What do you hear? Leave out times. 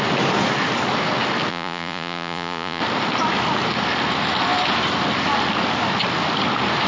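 Steady ride noise from a bicycle on a park path.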